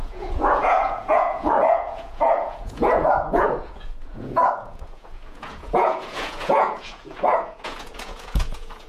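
A dog barking repeatedly, about a dozen separate barks at an irregular pace, with a sharp thump about a second before the end.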